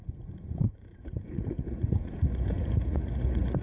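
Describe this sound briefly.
Waterfall spray pouring down close to the microphone in a steady, hissing rush.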